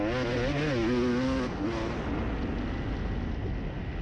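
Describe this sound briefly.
250-class motocross dirt bike engine revving hard and dropping back again and again as the rider accelerates, shifts and brakes around the track, with wind buffeting the helmet-mounted camera.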